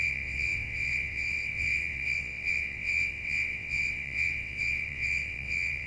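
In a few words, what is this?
cricket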